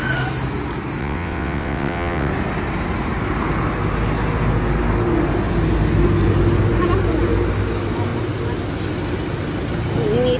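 A car on the road, its engine and tyres making a steady low rumble, with faint voices in the background.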